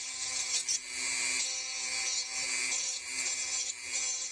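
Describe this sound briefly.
Dremel rotary tool spinning up with a rising whine and grinding away the peened-over metal that holds the throttle position sensor in a Rochester Quadrajet carburetor body.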